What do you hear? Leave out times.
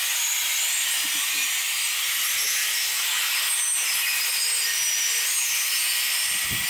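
Corded electric drill spinning a 500-grit sanding pad against a plastic headlight lens: a steady motor whine with a scratchy sanding hiss.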